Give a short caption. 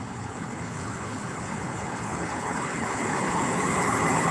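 SNCF X73500 diesel railcar arriving at the platform.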